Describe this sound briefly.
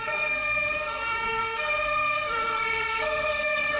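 Two-tone emergency-vehicle siren of the German kind, steadily alternating between a high and a low note, sounding for a blue-lit police van at a model street fire.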